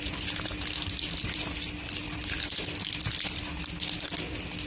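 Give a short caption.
Water-soaked soap squeezed and crumbled by hand.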